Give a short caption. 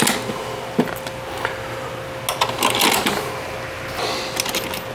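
Sonar transducer and its metal mounting bracket clicking and rattling as they are handled and fitted to a mount.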